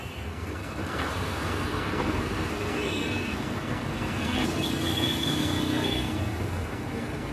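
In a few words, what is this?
vehicle horn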